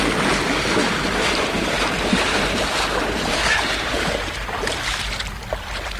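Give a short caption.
A person wading fast through knee-deep cold lake water, legs splashing with each stride, over small waves lapping. Wind rumbles on the microphone throughout.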